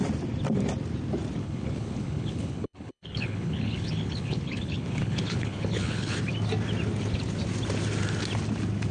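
Two sharp knocks about a second apart near the start, then a faint steady outdoor background with a few faint chirps.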